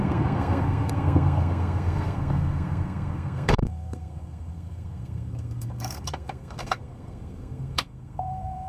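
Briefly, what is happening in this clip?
Keys jangling and clicking.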